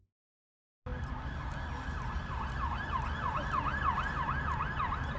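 The last of a ship's horn fades out. After about a second of silence, a police car siren starts over traffic noise: a fast up-and-down yelp, about two to three sweeps a second, with a steady tone beneath it.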